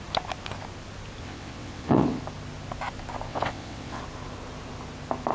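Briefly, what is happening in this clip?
1936/37 Tefag Tefadyn 162W valve radio being tuned between stations.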